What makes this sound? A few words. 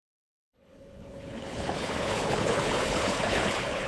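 wind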